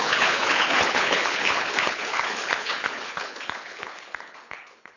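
Audience applauding, the clapping thinning to a few scattered claps and stopping about five seconds in.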